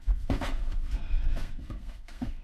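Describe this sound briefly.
Rolling pin rolling out chilled dough on a wooden tabletop: rubbing, rolling noise with a few sharp knocks.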